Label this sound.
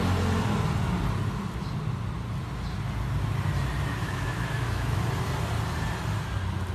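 traffic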